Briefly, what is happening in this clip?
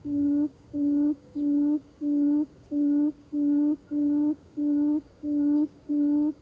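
Buttonquail lure call for a quail trap.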